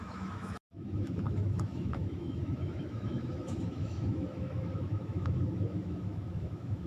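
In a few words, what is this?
rumble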